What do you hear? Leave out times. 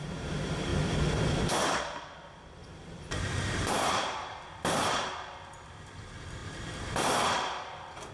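Handgun shots fired one at a time at an indoor shooting range.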